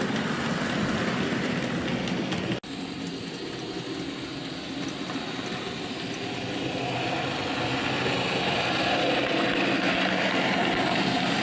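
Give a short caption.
Model Lima Class 31 diesel locomotive's electric motor whirring and the tank wagons' wheels rolling on the track, growing louder as the train approaches and passes.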